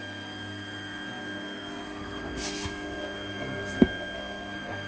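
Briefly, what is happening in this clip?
Monoprice Select Mini 3D printer running the first layer of a PETG print: its motors and cooling fan give a steady whirring whine as the print head moves.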